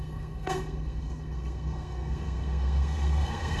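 A cloth patch being pulled through an air rifle barrel on a line, with one sharp click about two-thirds of a second in, over a steady low hum.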